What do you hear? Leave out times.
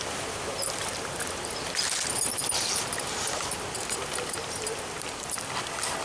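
A hand mixing raw goat offal in spice marinade in a steel bowl: scattered faint clicks and squishes against an outdoor background.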